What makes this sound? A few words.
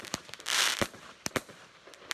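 fireworks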